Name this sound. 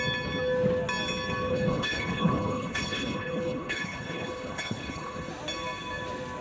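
locomotive bell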